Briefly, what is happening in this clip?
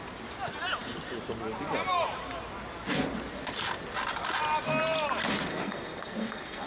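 Players shouting across a football pitch, with a few sharp thuds of the ball being struck.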